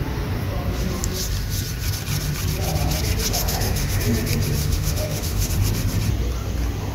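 Cloth buffing polishing compound off a clear plastic model-car windshield: faint, quick back-and-forth rubbing strokes, several a second, starting about a second in and stopping near the end.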